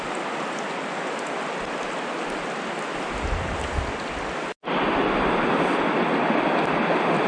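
Steady rush of a shallow stream's current around the wader. It cuts out for an instant about four and a half seconds in and comes back louder and duller.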